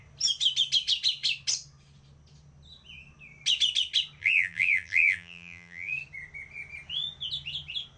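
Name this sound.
thrush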